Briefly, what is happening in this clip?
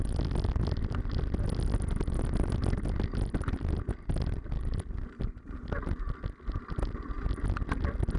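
Wind buffeting the microphone along with rolling noise from a ride on a handlebar-mounted camera.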